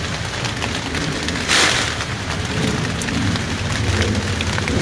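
Steady rain falling on forest foliage, an even hiss with scattered drip ticks. A brief, louder rustling swish comes about two seconds in.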